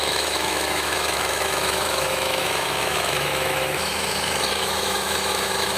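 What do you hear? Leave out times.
Belarus tractor diesel engines running.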